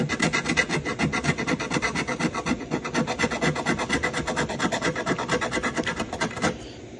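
A coin scraping the coating off a paper scratch-off lottery ticket in quick back-and-forth strokes, several a second, stopping about six and a half seconds in.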